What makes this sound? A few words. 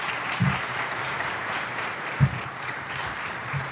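applause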